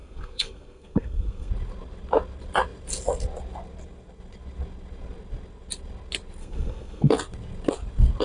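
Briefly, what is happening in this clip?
Close-up mouth eating sounds: irregular crunches, clicks and smacks of chewing raw takokak (pea eggplant) and fried chicken, with a short low throat sound.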